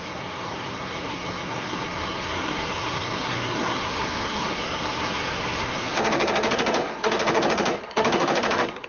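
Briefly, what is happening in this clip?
A belt-fed machine gun firing bursts.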